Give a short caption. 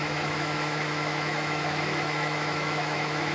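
Manual metal lathe running at a steady speed while turning a slender steel firing pin: a steady hum with a few constant tones, unchanged throughout.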